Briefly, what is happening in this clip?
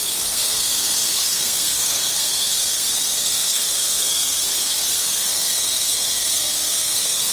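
Lynx EA bandsaw mill sawing through a log, with its debarker running ahead of the band blade. The noise is a loud, steady hiss.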